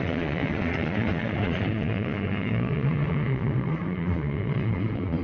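Indian Railways passenger train running past close by: steady rumble and rattle of the coaches' wheels on the rails, with a low, slightly wavering hum underneath.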